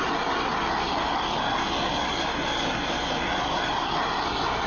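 Handheld blowtorch flame burning with a steady hiss, passed back and forth over fresh epoxy resin to pop the air bubbles.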